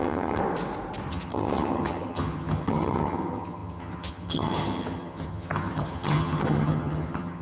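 Tennis rally: sharp pops of the racket hitting the ball and the ball bouncing on the court, about every one and a half seconds, each echoing through a large indoor hall. The loudest pop comes right at the start.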